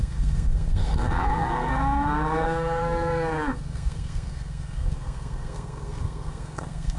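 A cow mooing: one long call of nearly three seconds that rises in pitch at the start, holds, and drops away as it ends.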